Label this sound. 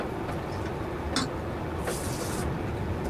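ambient noise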